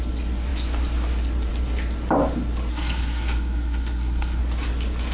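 Marinade poured from a glass measuring cup into a plastic zipper bag holding a salmon fillet, with small clicks and plastic crinkling as the bag is handled and sealed. A single sharp knock about two seconds in is the loudest sound. A steady low hum runs underneath.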